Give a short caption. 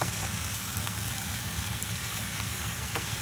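Stir-fried noodles sizzling in a frying pan over a steady low hum, with a few light clicks of a wooden spatula against the pan.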